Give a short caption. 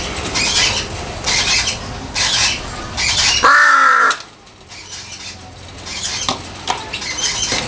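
Crow cawing loudly.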